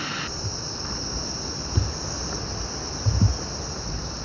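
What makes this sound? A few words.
insects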